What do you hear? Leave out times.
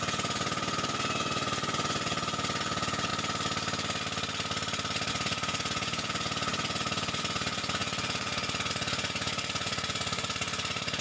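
Large vertical band saw running steadily while a wooden plank is fed through the blade: a loud, continuous machine noise with a steady high whine.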